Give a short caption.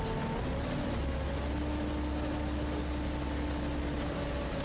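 Volvo B7TL double-decker bus running on the move, heard from inside the saloon: a heavy engine rumble with the cooling fan's steady whine (the 'hoover' noise). The whining tones hold steady.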